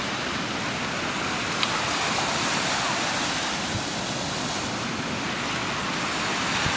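Small sea waves breaking and washing up onto a sandy beach, a steady rush of surf, with three brief soft knocks along the way.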